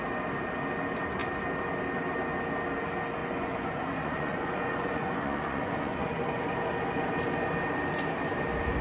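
Sharp 1880CL gap-bed engine lathe running under power with its spindle turning: a steady geared-headstock hum with a thin, steady high whine.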